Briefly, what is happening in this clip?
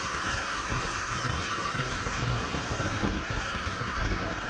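2008 Yamaha Apex 150 hp four-cylinder four-stroke engine driving a four-blade 70-inch propeller through a Skytrax gearbox, run up from idle to full throttle on a static thrust test.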